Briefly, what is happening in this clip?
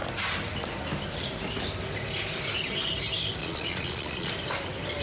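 Background ambience with faint high chirps and scattered light clicks and taps.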